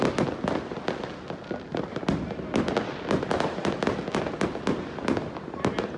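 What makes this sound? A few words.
fireworks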